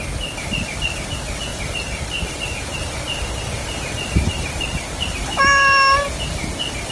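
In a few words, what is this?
cat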